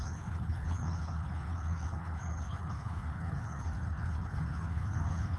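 Outdoor ambience at a pond: a steady low wind rumble on the microphone, with short high chirps repeating about once a second.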